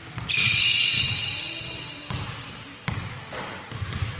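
Basketballs being dribbled on a hardwood gym floor: repeated thumps, echoing in the hall. About half a second in, a sharp high-pitched clang rings and fades over a second or so.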